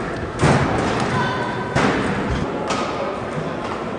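Badminton rally: rackets hitting the shuttlecock with sharp cracks, three hits about a second apart, the first the loudest. Short high squeaks come in between, typical of shoes on the court floor.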